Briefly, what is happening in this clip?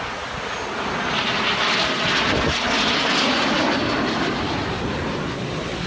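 Military jet flying past overhead.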